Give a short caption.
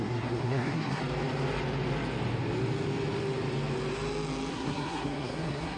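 Monster truck engines running and revving, their pitch rising and falling, over a steady wash of engine noise.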